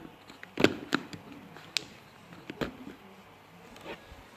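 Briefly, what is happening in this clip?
Handling noise as a smartphone is lifted out of the fitted tray of its cardboard box: a scatter of light knocks, taps and scrapes of phone and box.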